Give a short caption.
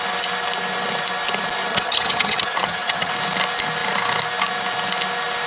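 Small Phillips screwdriver turning out the bottom case screws of a Dell Inspiron 14 7460 laptop: a steady run of light, irregular clicks and ticks of the bit in the screw heads against the metal case.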